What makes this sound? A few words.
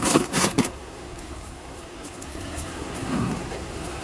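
metal tools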